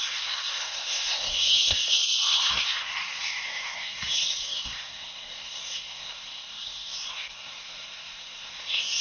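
Masala-marinated chicken pieces sizzling as they are dropped into hot oil in a wide pan, a steady frying hiss that swells again each time more pieces go in, with a few light knocks.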